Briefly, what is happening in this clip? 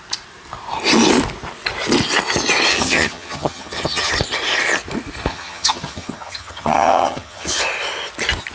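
Close-up eating sounds.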